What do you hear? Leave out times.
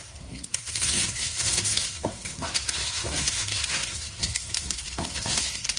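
Split wood being loaded into an open cast-iron wood stove over a crackling fire: irregular knocks and clunks of wood against wood and the iron firebox, with the fire crackling and popping throughout.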